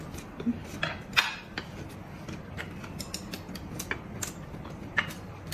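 Chopsticks clicking and tapping against ceramic plates in scattered light taps, mixed with eating noises.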